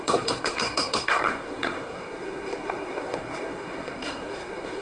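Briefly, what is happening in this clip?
Measuring spoon clinking against a ceramic mixing bowl.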